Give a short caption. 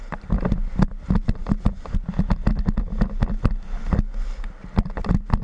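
Skis running and scraping over packed snow, with wind rumbling on the action camera's microphone and many sharp knocks and chatter.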